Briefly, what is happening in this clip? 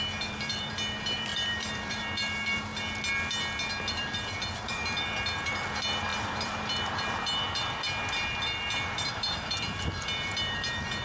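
Railroad grade-crossing warning bell ringing steadily, with a low steady hum from a diesel train approaching in the distance underneath.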